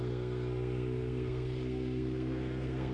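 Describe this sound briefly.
Amigo Rocky 125 (Honda CT70 clone) single-cylinder four-stroke engine through an aftermarket pit bike exhaust, accelerating through the gears.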